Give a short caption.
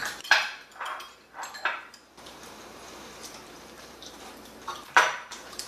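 Metal chopsticks and a spoon clicking and scraping against a ceramic rice bowl and plates during a meal, in scattered clinks.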